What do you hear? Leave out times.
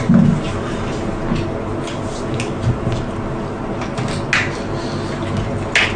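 Steady background hum in a small room, with a few short sharp clicks and taps.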